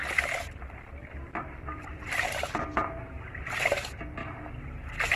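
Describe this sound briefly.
Hands washing rice in a metal pot of water.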